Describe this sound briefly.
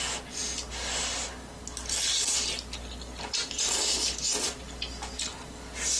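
A person slurping hot ramen noodles in about five short hissing bursts, with a few light clicks of chopsticks and spoon on a metal pan in between.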